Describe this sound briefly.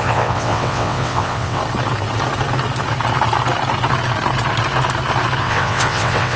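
Beef strips deep-frying in hot oil in a wok: a steady bubbling sizzle, with a few sharp clicks of the skimmer or spatula against the pan.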